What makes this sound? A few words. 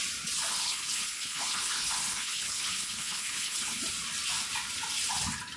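faucet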